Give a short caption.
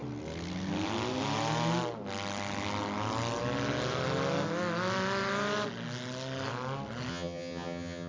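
Several demolition-derby cars' engines revving at once, their overlapping notes rising and falling in pitch as the cars accelerate and back off.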